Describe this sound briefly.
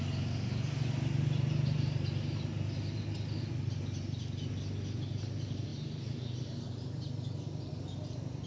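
A steady low hum like a motor running.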